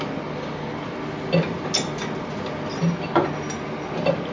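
About five faint clicks and light knocks of hands working the slackened alternator drive belt off the pulleys of an A-series engine, over a low steady hum.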